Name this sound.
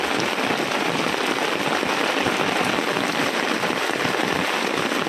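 rain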